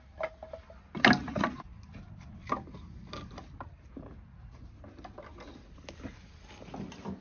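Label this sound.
knocking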